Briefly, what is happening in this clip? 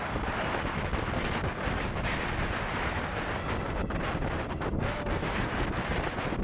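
Wind rushing over the microphone of a moving motorbike or scooter, a steady noise with road and traffic sound underneath.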